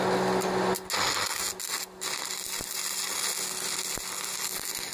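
Stick (arc) welding electrode striking an arc about a second in and crackling irregularly as it lays a tack weld on a steel plate. A steady hum before the arc starts.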